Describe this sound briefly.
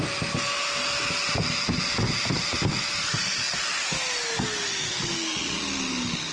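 Angle grinder cutting through the steel bracket of an adjustable accelerator pedal.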